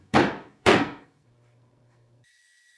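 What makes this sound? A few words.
mallet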